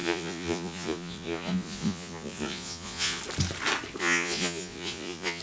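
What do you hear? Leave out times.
Close-miked eating: wet chewing and lip smacking on tomahawk steak and asparagus, a steady run of small sticky mouth clicks with a few soft low thuds.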